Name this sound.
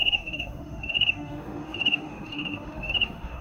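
cricket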